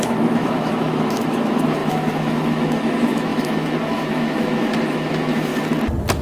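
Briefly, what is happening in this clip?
A sheet of origami paper being folded and creased by hand, with faint crinkles and rubs over a steady background hum.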